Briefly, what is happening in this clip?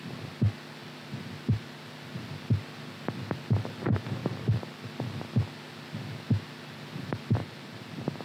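Irregular heartbeat.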